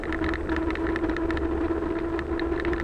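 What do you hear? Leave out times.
Wind buffeting a handheld phone's microphone on a fast downhill bicycle ride through a road tunnel, a steady low rumble, with a steady hum running under it.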